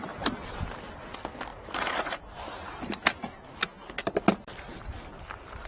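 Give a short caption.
Scattered sharp clicks and light metallic knocks of aluminium tool cases and a drain-cleaning cable reel being handled and packed away.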